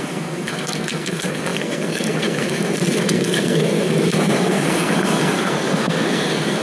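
Surf washing against sea-cliff rocks, a steady rushing that grows slightly louder. Over it come scattered small clicks and taps, with a sharp click at the start and a single knock late on.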